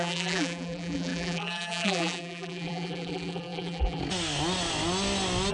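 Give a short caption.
Petrol chainsaw cutting into wood, its engine revving up and dropping back again and again as the throttle is worked, in a string of short clips that change abruptly.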